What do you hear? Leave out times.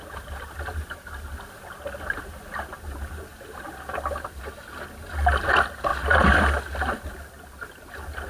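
Water rushing and slapping along the bow of a small wooden sailing dinghy under way in a chop.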